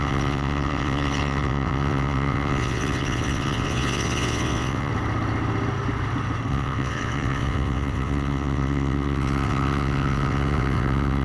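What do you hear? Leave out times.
Motorcycle engine running under way, its note shifting a few times, with steady wind noise over the microphone.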